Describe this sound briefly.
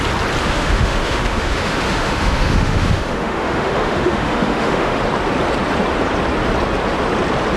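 Fast river current rushing and splashing close by, a steady wash of water noise.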